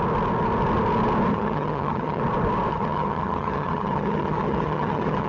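Loud, steady wind and road noise on a bicycle-mounted camera riding along at speed, with a constant hum.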